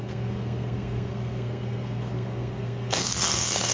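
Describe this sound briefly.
MIG welder laying short tack welds: a hissing burst of arc ending just as it begins.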